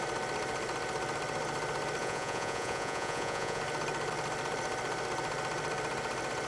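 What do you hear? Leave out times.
8 mm film projector running: a steady mechanical whir with a constant hum underneath.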